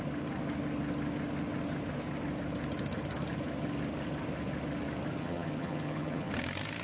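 Tractor engine running steadily under light load while pulling a weighted sled. About six and a half seconds in, a loud hiss joins the engine sound.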